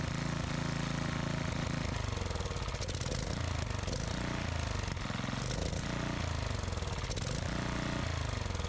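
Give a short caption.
Briggs & Stratton Intek 206 single-cylinder engine on a Troy-Bilt Pony tiller, running after a no-start.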